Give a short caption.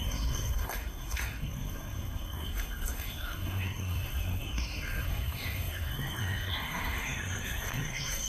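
Tropical park morning ambience: birds calling.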